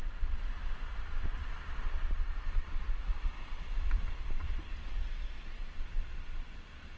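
Wind buffeting a cyclist's action-camera microphone while riding on a city road: a heavy, steady low rumble with hiss over it. A few light knocks sound in the middle, like the bike rattling over the road surface.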